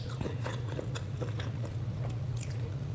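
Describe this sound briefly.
A person eating noodle soup close to the microphone: irregular slurps, bites and wet chewing smacks, over a steady low hum.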